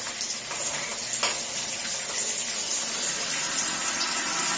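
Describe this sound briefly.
Handheld shower head running, its spray hissing steadily and spattering on a tiled wall.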